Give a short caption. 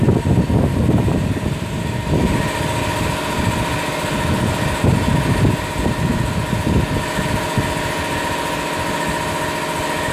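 Touchless W360 car wash machine running its pump and drive motors.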